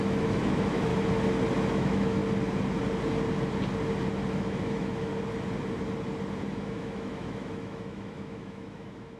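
Steady cabin noise of an Airbus A320 in flight, heard from a window seat over the wing: a rush of airflow with a steady engine drone and hum. It fades out over the last few seconds.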